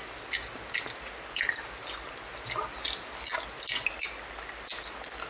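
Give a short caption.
A small dog chewing baked sweet potato fed to it by hand, with irregular wet smacks and clicks of its mouth.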